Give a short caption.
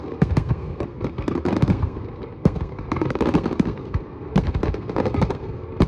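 Fireworks display: a dense, unbroken barrage of aerial shells bursting and crackling, with many bangs overlapping.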